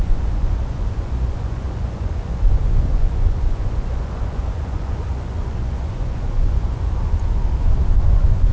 Soundscapes > Nature
250418 23h07 Gergueil field ORTF
Subject : From a field in Gergueil, pointing towards Poisot. At night recording though I was in the recording direction grabbing a mic, I did trim start/end so I should be far away Date YMD : 2025 04 18 23h07 Location : Right next to the football field Gergueil France. Hardware : Tascam FR-AV2, Rode NT5 in a ORTF configuration with WS8 windshield Weather : Night time, little to no wind. Processing : Trimmed and Normalized in Audacity.
Friday, Nature, spring